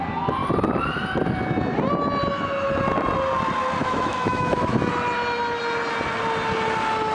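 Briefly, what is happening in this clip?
Fire truck sirens on an emergency response.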